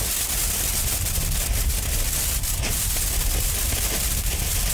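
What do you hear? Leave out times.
Firework fountain (Fire Goddess Vulkan) burning, a steady hiss thick with fine crackling as it throws sparks and red stars, over a low rumble.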